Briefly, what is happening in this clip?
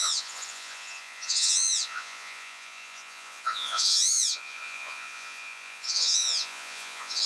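Wood duck calling.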